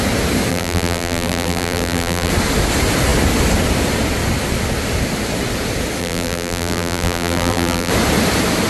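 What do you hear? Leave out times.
Small ocean waves breaking on a sandy beach.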